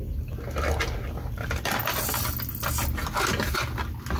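Light handling noise from a 3D-printed plastic quadruped robot being turned over by hand: a few faint clicks and knocks of plastic parts and wiring against each other.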